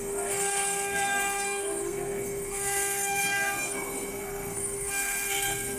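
Four-spindle CNC router carving wooden gunstocks. The spindles give a steady high whine, and a hissing cutting noise swells and fades every second or so as the bits work the wood.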